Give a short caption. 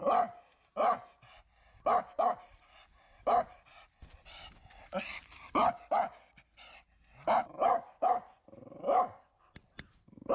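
Jomon Shiba dog barking.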